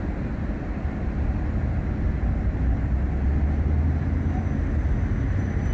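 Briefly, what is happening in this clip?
CAF Urbos 100 tram running on its rails: a steady rumble of wheels and running gear.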